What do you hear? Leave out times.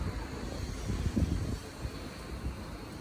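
Town street traffic: car engines running and passing, with irregular low thumps from footsteps and the phone being carried while walking.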